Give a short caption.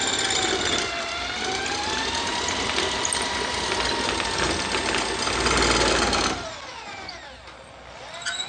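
Electric drill spinning a wooden rod through a dowel jig, where a clamped hand-plane iron shaves it down to a 3/8-inch (10 mm) dowel.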